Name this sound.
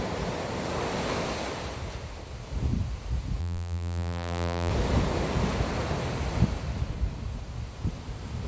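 ocean waves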